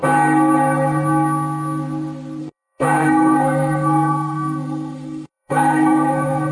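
A church bell struck three times, about two and a half seconds apart. Each strike rings out with a slow fade and is cut off suddenly just before the next.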